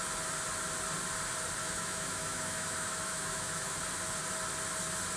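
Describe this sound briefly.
Steady, loud din of circular knitting machines running in a knitting mill: an even hiss with a constant hum beneath it.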